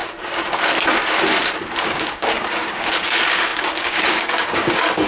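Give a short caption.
Cardboard sneaker box being opened and handled.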